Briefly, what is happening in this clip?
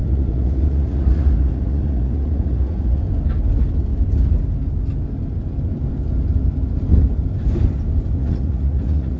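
Motorhome engine and road noise heard from inside the cab while driving, a steady low rumble.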